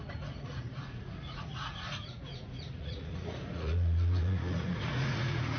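A low engine hum swells loudly about four seconds in, its pitch rising slightly near the end, over busy background noise with short high chirps and ticks.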